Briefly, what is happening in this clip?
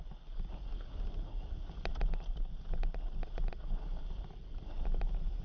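Mountain bike ridden fast down a dry dirt singletrack: wind buffets the camera microphone with a steady rumble, and the bike gives off many sharp rattles and knocks as it runs over bumps, in clusters through the run.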